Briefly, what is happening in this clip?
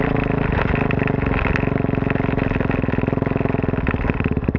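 Suzuki DR-Z400S single-cylinder four-stroke dirt bike, bored out to 440 cc and running a full Yoshimura off-road exhaust, under way on rough trail. Its engine note rises and falls with the throttle and gear changes.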